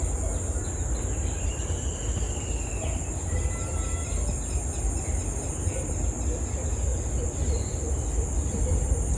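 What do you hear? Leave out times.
Steady, high-pitched insect chorus trilling without a break, with a few short bird chirps scattered through and a low rumble underneath.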